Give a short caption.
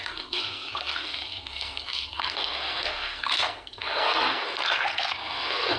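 Hands crumbling wet charcoal into a basin of water and swishing it about: irregular splashing and sloshing in uneven surges, with the odd sharp click as pieces drop in. Busiest and loudest in the later half.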